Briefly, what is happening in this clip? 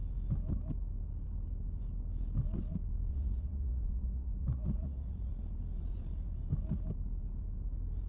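Pickup truck engine running steadily.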